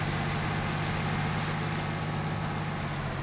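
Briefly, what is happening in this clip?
Truck engine running on the road, heard from inside the cab.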